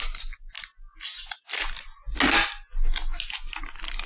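Foil wrapper of a Panini Select basketball card pack crinkling in the hands as it is handled and torn open: a run of short, irregular crackles, the loudest about two and a half seconds in.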